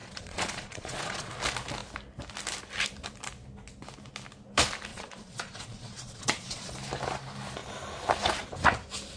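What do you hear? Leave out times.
Cross-stitch kit packaging crinkling and rustling as it is handled and opened by hand, with many short, sharp crackles.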